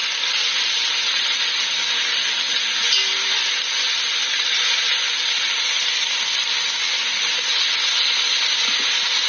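Beef chunks and onions sizzling steadily as they sear in hot oil in a pot, while more meat is laid in with tongs.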